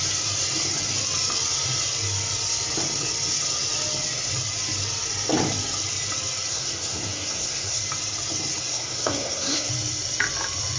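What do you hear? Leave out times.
Chickpeas cooking in spiced liquid in a pressure cooker, with a steady hiss and occasional knocks and scrapes of a wooden spatula stirring them against the pot.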